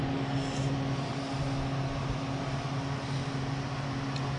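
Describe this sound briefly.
Steady low mechanical hum with an even hiss, unchanging throughout.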